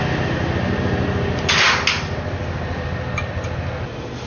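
Metal parts and tools clinking over a low steady hum that stops about four seconds in, with a short hiss about two seconds in.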